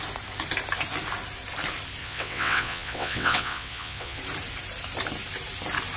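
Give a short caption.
Mud crabs frying in black pepper sauce in a metal wok, sizzling steadily, while a ladle and wooden spatula stir them, scraping and clattering irregularly against the crab shells and the pan.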